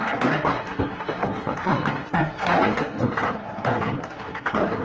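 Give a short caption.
Ping-pong-ball-sized hailstones pelting down, a dense, irregular stream of hard knocks and thuds that never lets up.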